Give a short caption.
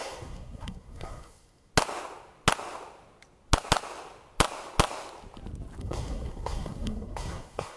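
Pistol shots from a Springfield Armory XD(M) handgun fired rapidly through a shooting stage, mostly in quick pairs, about two dozen in all.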